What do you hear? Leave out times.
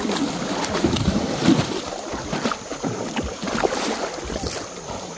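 Continuous splashing and churning of water as a herd of cattle wades through flooded pasture, with many short splashes over a steady wash.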